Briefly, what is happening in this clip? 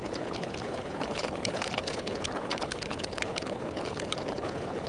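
Mountain bike ridden fast over a rough, wet dirt trail, heard on a GoPro: a steady rush of wind on the microphone with constant rattling clicks and knocks from the bike and tyres over rocks and ruts.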